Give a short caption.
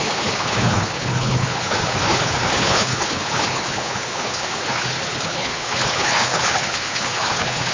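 Heavy rain falling steadily.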